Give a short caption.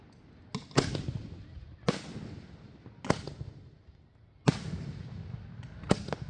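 Fireworks display.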